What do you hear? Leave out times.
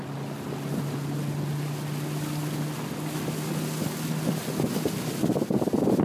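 Motorboat engine running with a steady low hum.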